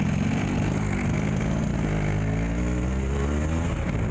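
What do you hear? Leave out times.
Engine of the vehicle carrying the camera running on the move, with road and wind noise over the microphone.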